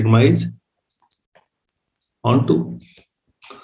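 A man speaking Hindi, then a pause with a few faint clicks of a pen stylus on a tablet as he writes, and a short burst of speech about halfway through.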